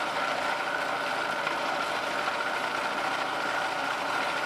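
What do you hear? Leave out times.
Food processor running steadily with a motor whine, its blade churning a thick mix of softened butter and herbs.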